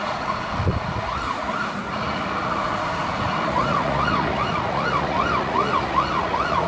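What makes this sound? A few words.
siren and helicopter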